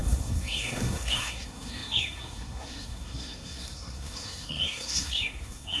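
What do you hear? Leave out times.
Small birds chirping.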